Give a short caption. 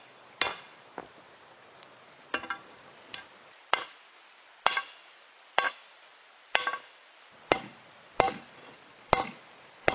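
A hand-held stone used as a hammer, forging red-hot steel on a stone anvil.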